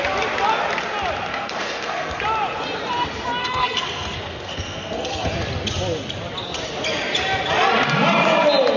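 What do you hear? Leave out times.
Basketball being dribbled on a hardwood court, with repeated short bounces echoing in a large arena, mixed with scattered shouts and chatter from players and spectators.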